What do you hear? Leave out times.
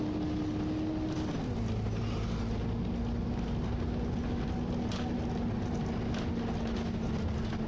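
Cooling fan of a Volvo B7TL double-decker bus whining over the engine and road rumble, heard from the lower deck.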